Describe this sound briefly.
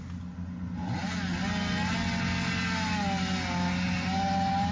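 Tracked excavator's diesel engine running steadily with a wavering whine.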